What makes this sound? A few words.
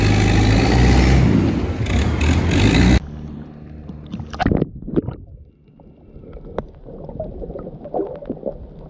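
underwater water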